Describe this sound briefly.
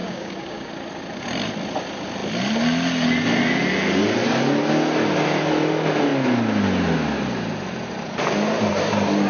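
Off-road 4x4 engines revving hard.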